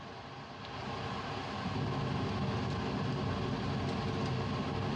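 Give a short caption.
A utensil stirring and scraping through thick creamy chicken à la king in a stainless steel pan, in many short strokes.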